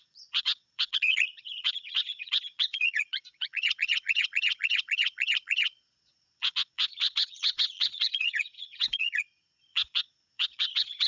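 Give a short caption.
Sooty-headed bulbuls (kutilang) chattering excitedly in rapid bursts of calls with short pauses between them: the agitated, quarrelsome calling used as a decoy call to draw rival bulbuls in.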